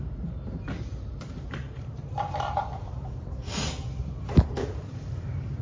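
Light taps and knocks on a box, with a short rustle just before four seconds in and a sharp tap about half a second later, over a low steady hum.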